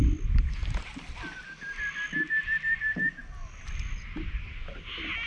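Birds calling: a rapid trill that rises slightly in pitch, starting about one and a half seconds in and lasting about two seconds, with short high piping notes repeated every second or two and a burst of chatter near the end. A low rumble underneath is loudest in the first second.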